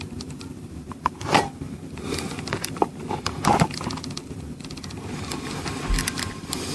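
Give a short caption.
Handling noise from the camera being moved and reframed.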